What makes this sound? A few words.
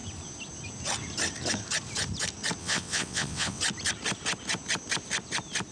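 knife scraping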